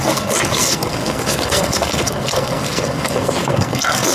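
Close-miked eating sounds: wet, irregular clicks and smacks of a mouth chewing and sucking on a piece of spicy braised sheep offal.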